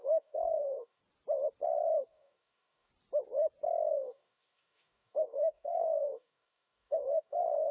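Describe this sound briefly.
Spotted dove (tekukur) cooing over and over in short repeated coo phrases, a lure call for drawing wild doves, with a faint steady high-pitched tone behind it.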